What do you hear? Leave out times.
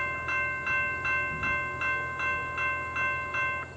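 Railroad grade-crossing bell ringing in rapid, even strikes as the crossing gate lowers.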